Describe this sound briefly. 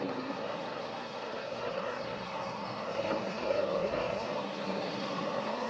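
Ernst Julius double decoiler running under power.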